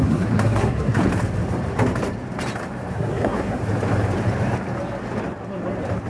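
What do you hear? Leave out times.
Steady low rumble of a narrow-gauge park train running along its track, heard from on board.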